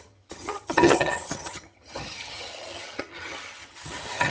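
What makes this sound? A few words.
balloon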